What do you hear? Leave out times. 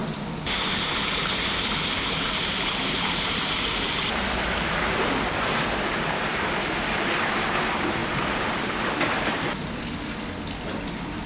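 Kitchen sounds of big steel pots of ox-bone broth: liquid sloshing and splashing as it is ladled and stirred.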